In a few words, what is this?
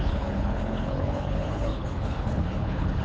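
traffic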